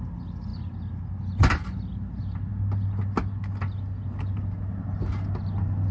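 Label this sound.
car bumper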